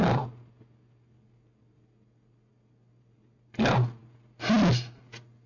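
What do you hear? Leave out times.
Corrupted recording audio.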